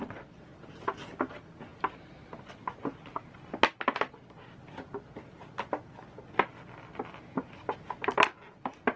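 Irregular light clicks and taps of small hard plastic items being handled, as the sunglasses' packaging and accessories are unpacked.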